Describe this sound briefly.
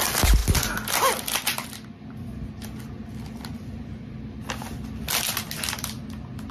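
A plastic cookie wrapper crinkling and tearing as the package is opened.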